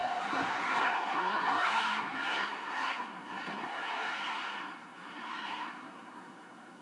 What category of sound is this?
Soundscapes > Urban